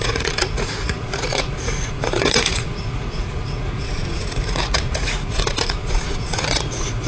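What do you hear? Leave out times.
Scissors cutting a watercolor painting into strips: an irregular run of snips and paper rustle, with a few sharper clicks spread through.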